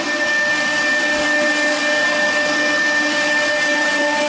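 Fulltek PA-3713 CNC machining center's router spindle running at high speed while machining solid wood door parts: a steady whine of several tones over a constant hiss.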